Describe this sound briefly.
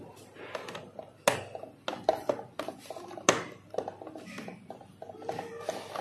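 Hard plastic clicks and knocks from the parts of a toy kitchen set being handled and fitted.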